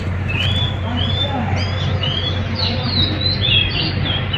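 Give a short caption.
Birds chirping.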